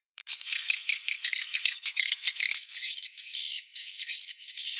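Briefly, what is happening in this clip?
Swiftlet-calling lure recording of edible-nest swiftlets, mixed from roosting sounds and played to draw swiftlets into a bird house. It opens with a run of sharp clicks.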